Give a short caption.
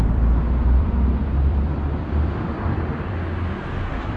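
Street traffic noise.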